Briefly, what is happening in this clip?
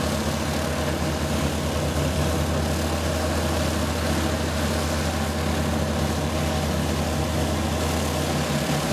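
Two Rolls-Royce Griffon V12 piston engines of an Avro Shackleton MR3 running steadily on the ground, their contra-rotating propellers turning, while the other two engines stand stopped.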